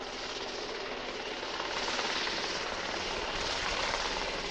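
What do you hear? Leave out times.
Black Hawk twin-turbine helicopter flying close, its rotor chopping over a dense engine noise that grows steadily louder as it nears.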